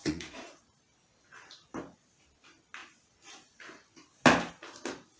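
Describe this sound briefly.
Cat moving about inside a cardboard box: scattered scratches, scrapes and bumps of paws and body against the cardboard.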